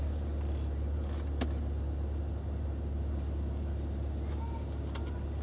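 Car engine idling, heard from inside the cabin as a steady low drone, with a single sharp click about one and a half seconds in.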